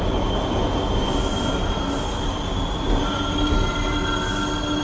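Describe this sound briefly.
New York City subway train running through a tunnel, heard from inside the car: a steady rumble of wheels on rail.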